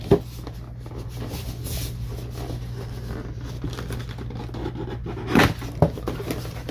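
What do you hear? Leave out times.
Cardboard box and plastic packaging of an action figure being handled and opened: crinkling and rustling with a few sharp knocks.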